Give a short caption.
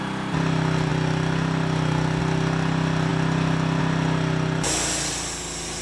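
Norwood HD38 Max portable sawmill's engine running steadily.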